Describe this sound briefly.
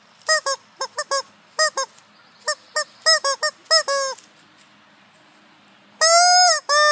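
Yellow rubber chicken toy squeezed over and over: clusters of short, quick squawks with brief pauses between.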